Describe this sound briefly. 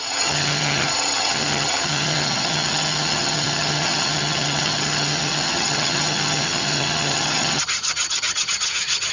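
A handheld rotary tool with a small wire brush scouring rust off a metal coffee-grinder part.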